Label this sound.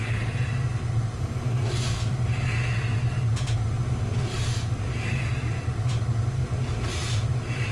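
breathing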